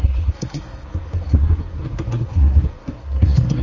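Computer keyboard typing: an irregular run of dull keystrokes as a search query is typed.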